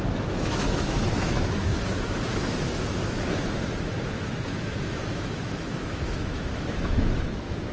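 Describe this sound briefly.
Steady wash of ocean surf with wind rumbling on the microphone, the mix changing abruptly a few times.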